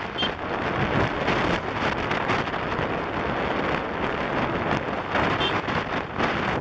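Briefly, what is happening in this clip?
Steady wind buffeting the microphone of a moving motorbike, with the bike's running noise beneath it.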